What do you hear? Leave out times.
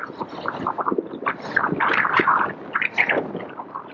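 City street ambience: a dense, irregular jumble of short noises with no steady tone or rhythm and no clear speech.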